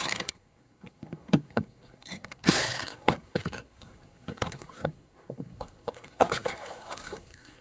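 Seat belt metal hardware and the loosened anchor bolt clinking and rattling as the belt is pulled free, with many sharp clicks and knocks. There are two short rasping bursts, one at the start and one about three seconds in.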